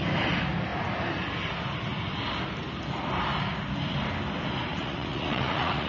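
Heavy rain pouring down onto a paved driveway and street: a steady, loud rushing hiss that swells and eases a little every second or two.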